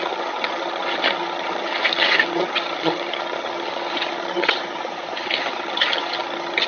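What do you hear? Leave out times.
Campfire of split wood crackling faintly, with scattered small pops.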